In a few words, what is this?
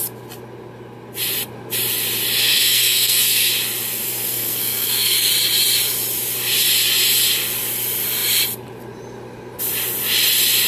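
airbrush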